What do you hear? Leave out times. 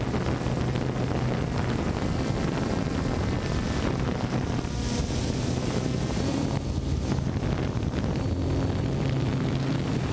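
Multirotor drone's electric motors and propellers humming steadily, with wind buffeting the onboard microphone.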